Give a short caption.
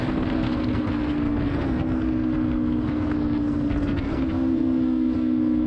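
Kawasaki Ninja 400 parallel-twin engine running at a steady highway cruise under a rush of wind and road noise.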